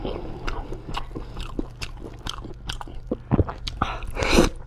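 Close-miked eating sounds: wet chewing and biting into a piece of braised meat in chili oil, a string of small smacking clicks with a louder bite near the end.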